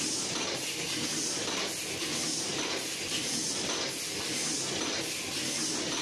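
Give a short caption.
Automatic facial-mask folding and bagging machine running, a steady mechanical clatter mixed with the hiss of its pneumatic cylinders, repeating in a regular cycle as it folds and bags each mask.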